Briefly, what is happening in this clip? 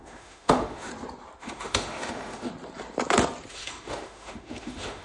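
A small box of toilet mounting hardware being opened and its parts handled.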